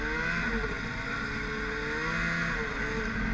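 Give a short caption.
Turbocharged Arctic Cat snowmobile engine running under load in deep powder.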